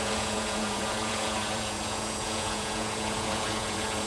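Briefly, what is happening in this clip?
Align T-Rex 450 Pro electric RC helicopter in flight.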